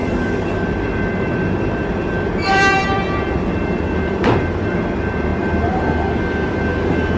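Electric suburban train standing at the platform with a steady electrical whine and low rumble. A brief chord of high tones about two and a half seconds in comes as its doors close, followed by a sharp click, and the low rumble grows as it readies to pull away.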